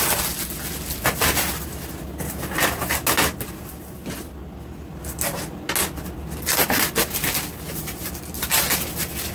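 Clear plastic packaging crinkling as it is handled, with scattered sharp clicks and knocks of items being picked up and set down on a table.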